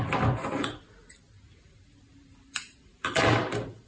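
Hands handling yarn and wooden double-pointed knitting needles. There is a soft rustle in the first second, a short sharp click a little under three seconds in, then another brief rustle.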